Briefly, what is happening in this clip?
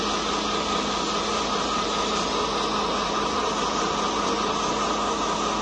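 Small feed pellet mill running steadily while pressing out green feed pellets, a constant mechanical drone with a steady high hum.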